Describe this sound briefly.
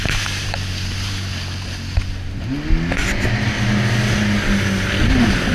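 Jet ski engine running under way at sea, with water rushing past.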